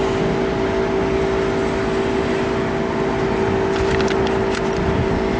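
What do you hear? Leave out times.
Steady hum of car wash machinery.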